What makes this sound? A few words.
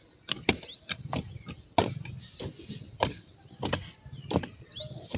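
hoe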